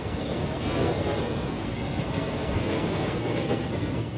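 Running noise inside a moving KRL electric commuter train carriage: a steady rumble and rush of wheels on the rails.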